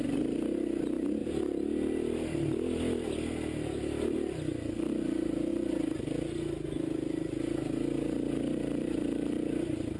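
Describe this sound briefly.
Honda dirt bike engine running under changing throttle on a rough trail.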